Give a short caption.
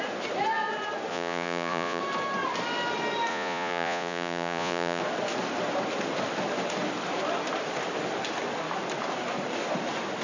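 A crowd in a swimming pool hall shouting and cheering on swimmers: a steady loud din.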